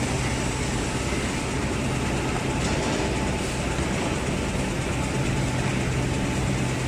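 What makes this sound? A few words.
paper rewinder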